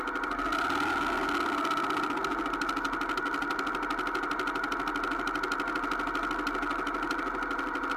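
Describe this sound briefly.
Small 125 cc trail motorcycle engine idling steadily.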